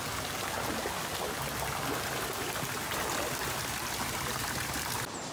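A steady rushing of running water that changes abruptly about five seconds in to a softer, duller hiss.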